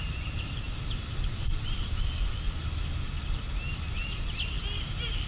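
Small birds chirping in many short, quick calls over a steady low rumble, with a single thump about one and a half seconds in.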